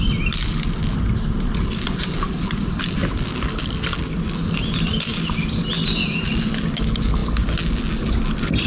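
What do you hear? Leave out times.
Birds singing in short chirping phrases, repeated a few times.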